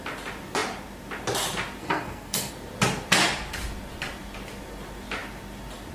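Rubber-sheathed power cables being handled and dragged across a desk, their plastic plugs knocking on it: a string of short knocks and rustles, busiest in the first three seconds or so.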